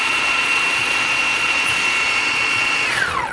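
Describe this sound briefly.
Food processor motor running at a steady high whine as it purees chickpeas and peanut butter powder into a flour.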